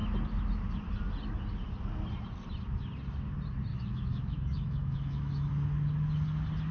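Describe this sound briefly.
Many birds chirping over the low steady hum of a truck engine running.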